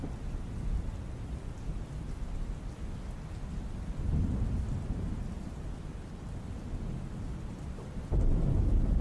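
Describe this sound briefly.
Steady rain falling on wet grass and ground, with low rolling thunder swelling several times.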